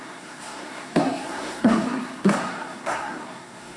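Footsteps of bare feet climbing short wooden steps: four knocks about half a second apart, the second the loudest.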